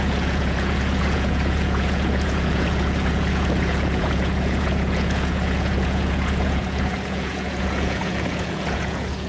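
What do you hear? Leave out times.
Water rushing and splashing along the hull of a small sailing boat under way, over a steady low drone.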